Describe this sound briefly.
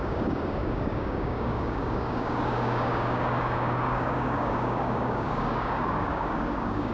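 A car driving at road speed: steady tyre and wind noise.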